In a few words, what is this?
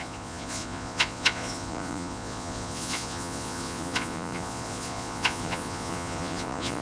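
dog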